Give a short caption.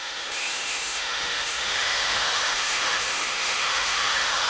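Electric angle grinder grinding steel with a harsh abrasive rasp, smoothing and deburring the cut metal.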